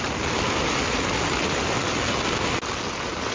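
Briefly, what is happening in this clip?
A storm's rain and wind beating on a tent, heard from inside it as a dense, steady rush of noise.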